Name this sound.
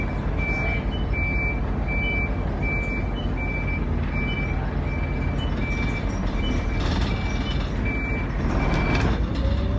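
bus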